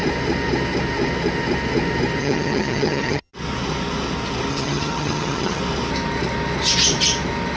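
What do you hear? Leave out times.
Longer Ray5 10W diode laser engraver running an engraving job on a bottle on a rotary: a steady mechanical whir with a motor whine that steps in a repeating pattern.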